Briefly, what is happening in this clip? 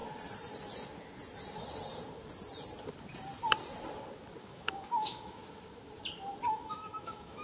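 Birds chirping and calling in short, often rising phrases over a steady high-pitched insect drone.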